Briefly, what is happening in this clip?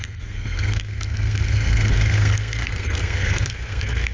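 Racing kart's engine running hard at speed, heard from a camera mounted on the kart, under a heavy low rumble and scattered clicks and crackles.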